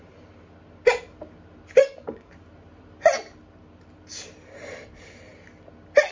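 A woman's rapid stifled sneezes, held in behind her hand: four short, sharp bursts, some with a smaller catch just after, the last following a longer pause. The sneezing is from allergies.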